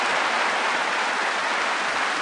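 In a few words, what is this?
applause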